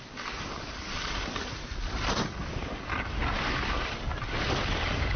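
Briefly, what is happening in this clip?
Wind buffeting the microphone with a heavy low rumble as the skier descends. Over it, skis hiss and scrape across the snow in repeated swells with each turn.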